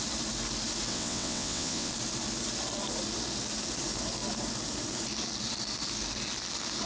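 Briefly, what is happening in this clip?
Thin slices of fatty meat sizzling on a tabletop grill plate: a steady hiss with small crackles scattered through it.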